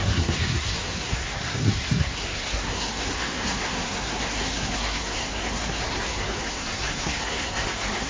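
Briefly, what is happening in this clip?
Water pouring and trickling steadily into a cement garden aquarium.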